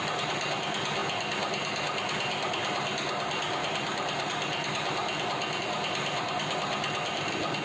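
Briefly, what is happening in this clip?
Metal lathe running steadily during thread cutting on a hexagonal bar turned between centres, with a dense, even machine hum and rattle.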